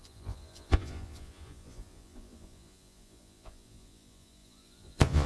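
A fireworks display. There is a single sharp bang about half a second in. About five seconds in, a large aerial shell bursts overhead with a loud blast and a long rumbling echo.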